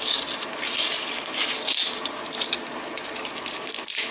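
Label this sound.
dried orange peel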